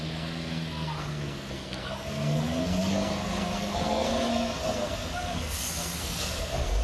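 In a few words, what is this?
truck engine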